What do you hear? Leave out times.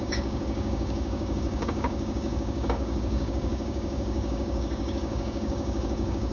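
A steady engine-like hum at idle.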